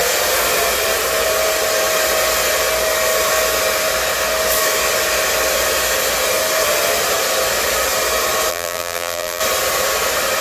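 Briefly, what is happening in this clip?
Hand-held hair dryer blowing steadily: a rush of air over a held whine that wavers slightly in pitch now and then.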